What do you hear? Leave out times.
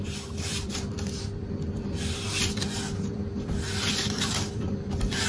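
Cleaver slicing crisp Napa cabbage stalks on the bias against a wooden chopping block.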